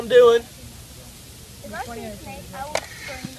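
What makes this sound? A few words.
voices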